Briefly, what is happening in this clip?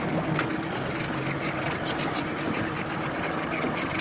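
Small tiller-steered outboard motor running slowly, with water washing along the jon boat's hull.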